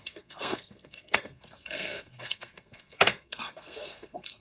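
Noodles being slurped and chewed from bowls of soup: a string of short, sharp slurps, one much louder a little past three seconds in.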